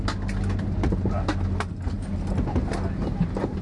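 Airliner cabin at a standstill after arrival: a low hum dying away, with a scatter of sharp clicks and clacks and faint voices as passengers stir, unbuckle and open overhead bins.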